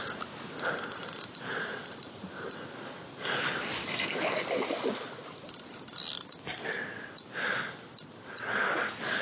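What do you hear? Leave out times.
Fishing reel ticking in short runs while a hooked carp is played close in at the margin.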